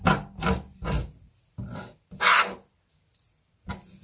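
Raw mullet flesh being scraped off the fish with a utensil: a run of short rasping scrape strokes, several quick ones in the first second, then a few slower ones, the loudest about two and a half seconds in.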